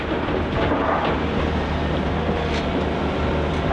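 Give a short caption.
Volvo EC460BLC crawler excavator's diesel engine working under load, while its steel bucket scrapes and clatters through crushed rock.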